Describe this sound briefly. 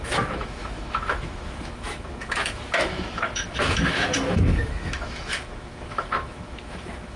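Scattered light metal clicks and knocks of hand tools and engine parts being handled during work on a car engine.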